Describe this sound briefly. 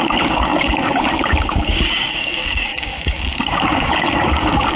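Underwater scuba breathing through a regulator.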